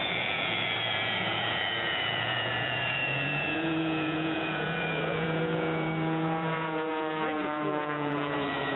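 F-86 Sabre's turbojet winding down after shutdown on the ramp: a loud whine falling slowly and steadily in pitch over the engine's rushing noise.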